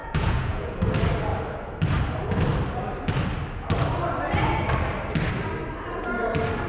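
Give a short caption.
Basketball bouncing on a hardwood gym floor.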